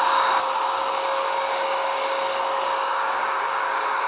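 Cordless DEKO DKSG20K2 electric paint sprayer running steadily: the turbine gives a steady whine over the hiss of primer spraying from the nozzle.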